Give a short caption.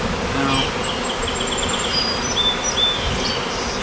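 Many honeybees in flight around an open hive, just shaken in from a package, making a steady, dense buzzing hum.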